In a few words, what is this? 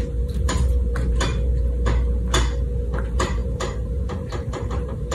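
plastic wrap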